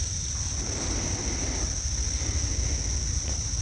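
Insects droning steadily in one high-pitched note, with a low rumble underneath.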